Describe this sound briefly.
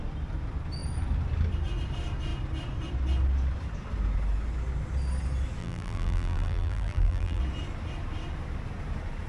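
Road traffic: motor vehicle engines running and passing close by in a loud, steady rumble.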